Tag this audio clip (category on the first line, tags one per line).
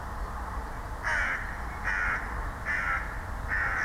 Soundscapes > Nature
nature
natural-soundscape
phenological-recording
meadow
soundscape
field-recording
raspberry-pi
alice-holt-forest